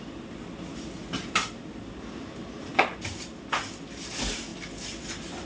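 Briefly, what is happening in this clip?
Household cleaning and tidying.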